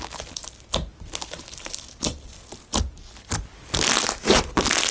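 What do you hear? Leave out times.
Green slime with an icy, slushy top and bingsu beads in a clear base, poked and kneaded by hand: irregular crackles, pops and crunches.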